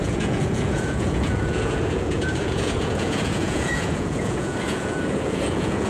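Freight train cars rolling past on the rails: a steady rumble, with short faint wheel squeaks several times.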